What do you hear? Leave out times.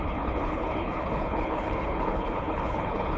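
Freight train tank cars passing close by at speed: a loud, steady rumble of steel wheels running on the rails.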